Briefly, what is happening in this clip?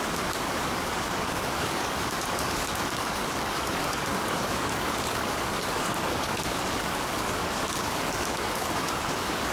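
Steady rain falling: a dense, even hiss with many small, sharp drop taps scattered through it.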